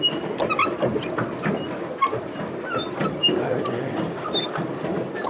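Rusty pedal drive of a paddle boat squeaking as the pedals turn, a short squeak about every second and a half, with light clicks, over a steady churning noise.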